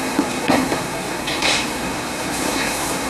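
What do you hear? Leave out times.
Several short taps and brief rustles of a sheet of paper being handled and pressed against a wooden board.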